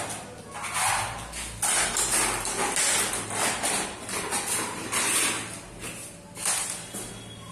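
Irregular shoe scuffs and soft footsteps on a tiled floor, about one or two a second.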